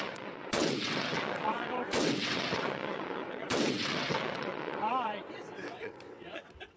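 Four aimed rifle shots from a Vietnam-era AR-15 carbine in 5.56 mm, roughly a second and a half apart. Each shot trails off in a long echo.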